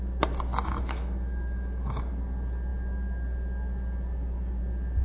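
A quick cluster of sharp little clicks about half a second in, then one fainter click about two seconds in, over a steady low electrical hum.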